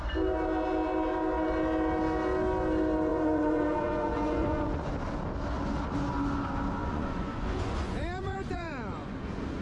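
Air horn of a CSX GE ES44AC-H diesel locomotive sounding one long multi-note chord of about four and a half seconds, over the steady low rumble of the locomotives and wheels of a passing freight train. Near the end a brief tone rises and falls in pitch.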